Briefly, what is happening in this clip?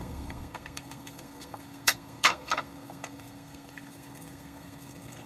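Light clicks and knocks of an oil filter element and its housing being handled during fitting: a scatter of small taps.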